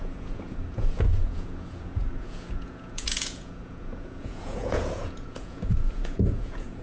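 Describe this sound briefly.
Sealed trading-card boxes and packs being torn open and handled: tearing and crinkling of wrapping, with a few light knocks of cardboard set down.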